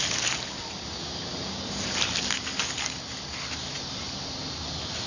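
Dry fallen leaves crunching and crackling underfoot, in two bursts: one right at the start and one from about two to three seconds in.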